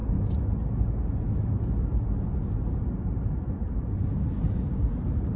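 Steady low road rumble heard inside the cabin of a moving car.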